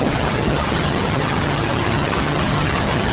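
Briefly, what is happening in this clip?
Storm wind and heavy driving rain as a steady loud noise, with wind buffeting the microphone. There are a few brief louder bursts.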